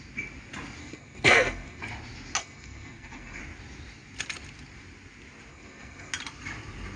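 Scattered sharp clicks and clinks of a small metal brake part being handled and turned over in the hands, with a louder burst about one and a half seconds in.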